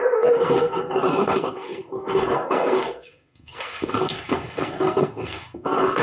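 Large tailor's scissors cutting through blouse fabric along a paper pattern, with repeated snips of the blades and the scissors sliding and knocking on the wooden cutting table.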